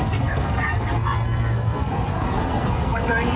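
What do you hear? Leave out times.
Steady low rumble of a car idling, with a person's voice talking over it.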